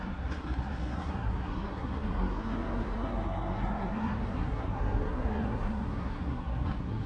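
Street traffic: a car passing on the road, its tyre and engine noise swelling to its loudest a few seconds in and then fading, over a steady low rumble, with a few light footstep ticks.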